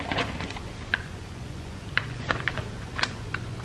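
Decorative coloured water beads dropping from a plastic bag into a glass bowl: scattered light clicks and ticks against the glass, with one sharp, louder click near the end.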